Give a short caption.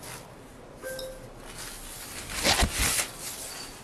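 Saree fabric rustling as a folded saree is lifted and flung open across a table.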